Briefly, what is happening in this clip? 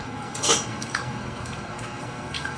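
Wet chewing and small mouth clicks of someone eating stir-fried pork intestine.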